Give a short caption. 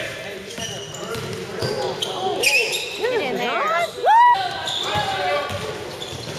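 Basketball game play on a hardwood gym floor: sneakers squeaking in many short sharp chirps and a basketball bouncing, with voices around the court.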